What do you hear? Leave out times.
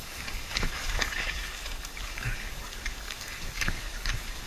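Mountain bike riding fast down a rocky dirt singletrack: tyres crunching over dirt and stones and the bike rattling, with frequent sharp knocks and clicks.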